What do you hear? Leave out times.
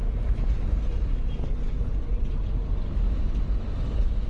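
Engine and road noise of a moving road vehicle, heard from on board: a loud, steady low rumble.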